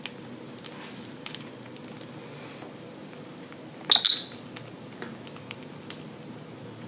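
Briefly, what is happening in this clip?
Peach-faced lovebirds giving short, sharp, high-pitched chirps, about six calls with pauses between them.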